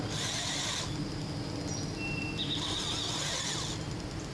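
Electric power-assist fishing reel's motor whirring faintly in two short bursts while reeling in a hooked carp.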